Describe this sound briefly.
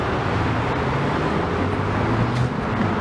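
Steady street traffic noise, with the low hum of vehicle engines.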